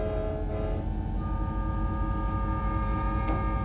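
A steady film-soundtrack drone: several held tones over a deep, continuous rumble, with a higher tone coming in after about a second and a half.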